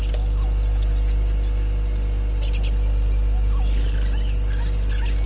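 Wild birds giving short high chirps, scattered at first, then a quick run of them about three and a half seconds in. Underneath runs a steady low electrical hum.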